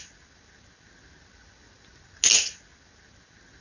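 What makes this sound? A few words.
butterfly knife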